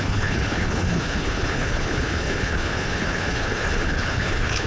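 Two sharp camera shutter clicks from a Sony A6000, one at the start and one near the end, over steady wind noise.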